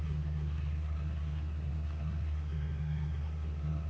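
Boat engine running steadily at a constant speed, a loud, even low hum.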